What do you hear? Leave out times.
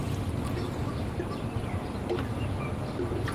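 Water trickling, with a few separate drips.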